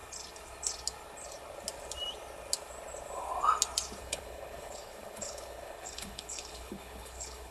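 Great spotted woodpecker pecking at the bark of a dead trunk: faint, irregular taps and clicks, a few sharper ones around the middle, with faint high chirps of small birds in between.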